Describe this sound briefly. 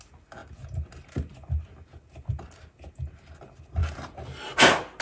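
Tapered body reamer being twisted into the plastic roof of a 1/18 scale Traxxas TRX4M Defender body to cut a 7 mm hole.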